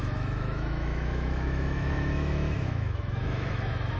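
Honda CBR300R's single-cylinder engine running while the motorcycle rides along, heard from on the bike. The engine note eases off briefly about three seconds in, then picks up again.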